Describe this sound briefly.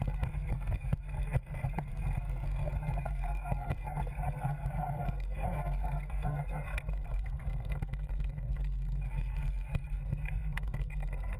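Mountain bike riding fast down a dirt trail, heard through a camera carried by the rider: steady wind rumble on the microphone, with constant rattling and knocks from the bike and camera over the rough ground.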